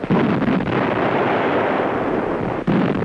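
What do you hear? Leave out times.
A warship's guns firing in action: a continuous heavy rumble of gunfire.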